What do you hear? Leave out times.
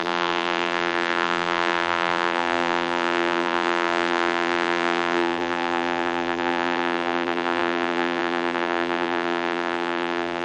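A large engine running steadily.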